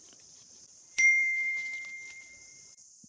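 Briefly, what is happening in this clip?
Steady, high-pitched insect chirring, with a few sharp clicks and knocks.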